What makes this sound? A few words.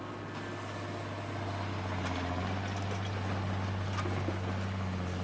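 tractor engine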